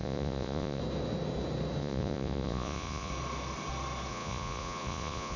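Industrial production machinery running steadily. About two and a half seconds in, a steady high whine joins it.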